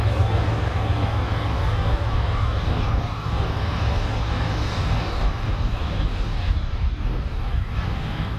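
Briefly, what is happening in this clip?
Freight train of empty oil tank cars rolling by with a steady low rumble.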